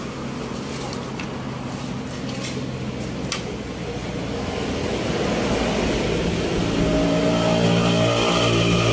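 A motor vehicle's engine running nearby, growing louder over the last few seconds until it is the loudest sound.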